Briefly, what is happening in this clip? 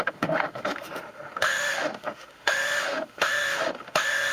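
Mini RC boat's small motor, heard from on board, running in bursts.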